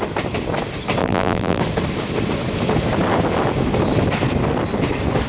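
Electric passenger train running along the track, a steady rumble with scattered clicks of the wheels on the rails, mixed with wind buffeting the microphone at the open window. It gets louder about half a second in.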